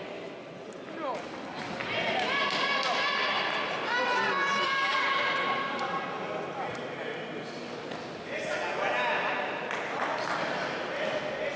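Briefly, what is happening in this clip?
Shouting voices from the ringside during a kickboxing bout, coming in bursts, mixed with scattered thuds and slaps from the fighters' gloved blows and feet on the ring canvas.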